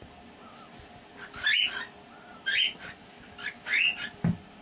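Yellow-naped Amazon parrot giving about five short, high-pitched calls that rise in pitch, spaced about a second apart, as part of its mimicry of a woman's orgasm moans.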